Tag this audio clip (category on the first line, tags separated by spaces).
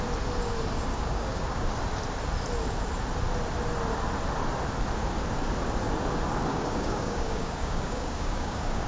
Soundscapes > Nature
alice-holt-forest artistic-intervention data-to-sound Dendrophone modified-soundscape natural-soundscape nature raspberry-pi sound-installation soundscape weather-data